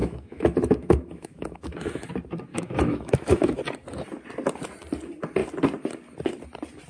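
Handling noise from a phone carried by hand while walking: irregular taps, knocks and rustles as fingers shift on the phone, with a few dull thumps.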